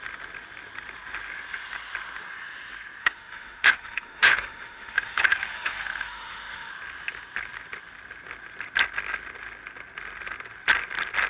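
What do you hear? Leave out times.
Bicycle riding along a paved path.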